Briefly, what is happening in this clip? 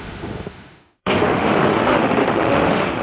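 Storm waves breaking and rough sea churning, with gusty wind buffeting the microphone.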